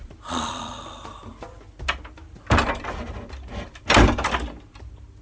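Wooden front door being shut and its rim lock fastened by hand: a rustle, a few clicks and knocks, then one loud thunk a little past three and a half seconds in, followed by small clicks.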